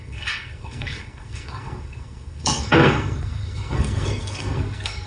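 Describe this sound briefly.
A young macaque eating crisp rolled wafer snacks: scattered crunches and small knocks of handling.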